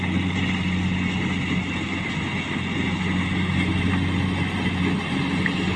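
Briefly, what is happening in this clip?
Rice combine harvester running while harvesting rice: a steady engine hum with a higher rushing noise above it, growing steadily louder as the machine comes closer.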